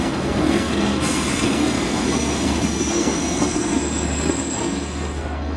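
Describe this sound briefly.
Enterprise passenger train with a General Motors 201-class diesel locomotive moving through the station: a steady low diesel drone.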